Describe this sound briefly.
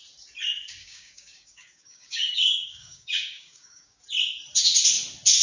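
Fischer's lovebirds chattering.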